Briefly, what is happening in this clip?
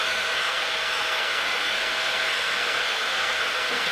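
Loud, steady cabin noise of a Boeing 737 in flight heard from a window seat over the wing: the rush of air and the jet engines.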